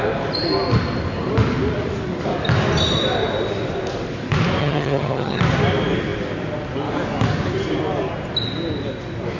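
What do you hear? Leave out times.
Basketball game on a hardwood gym floor: the ball bouncing, a few short sneaker squeaks, and players' voices, all echoing in the large hall.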